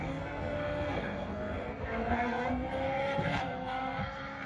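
Rally car engine accelerating hard on the circuit, its pitch dropping at a gear change about a second in and then climbing steadily, with a brief sharp crack about three and a half seconds in.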